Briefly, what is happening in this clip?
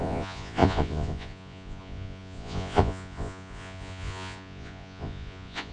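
Water sloshing around a fishing paddle board, with a low rumble of wind on the microphone.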